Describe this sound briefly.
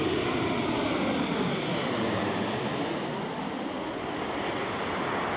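Jet airliner on landing approach passing low overhead.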